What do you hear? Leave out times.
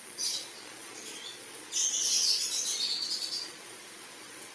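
Plastic clip-on phone lens rubbing and scraping against the phone as it is clipped into place, in short scratchy bursts.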